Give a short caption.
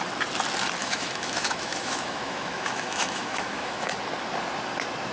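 Steady hiss with irregular sharp clicks and ticks scattered through it.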